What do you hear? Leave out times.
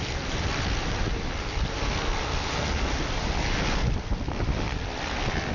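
Storm wind buffeting the microphone in gusts, with a pack of motocross motorcycles racing on the beach in the distance underneath.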